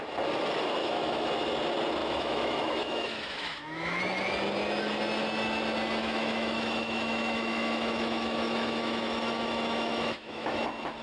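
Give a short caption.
Breville centrifugal juicer's motor running with a steady whine.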